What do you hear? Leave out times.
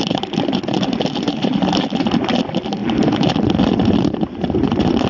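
Mountain bike ridden along a rough dirt trail.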